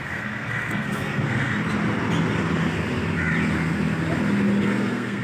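Crows cawing a couple of times over a steady low hum and outdoor background noise.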